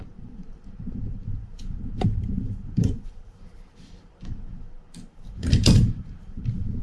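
Hands handling a Shimano TLD 50 fishing reel on a bench: low rubbing and shuffling with a few sharp metal clicks and knocks from the reel's handle and parts. The loudest cluster of clicks comes about six seconds in.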